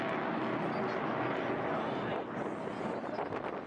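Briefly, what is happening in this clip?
Avro Vulcan XH558's four Rolls-Royce Olympus turbojets running loud and steady as the delta-wing bomber banks overhead.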